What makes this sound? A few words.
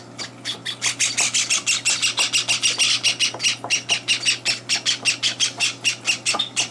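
Java sparrow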